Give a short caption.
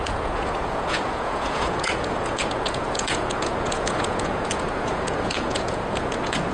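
Wood fire crackling.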